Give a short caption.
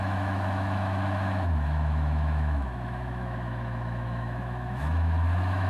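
Ingersoll Rand BL370 backhoe loader's engine running while the machine is worked, its revs going up and down.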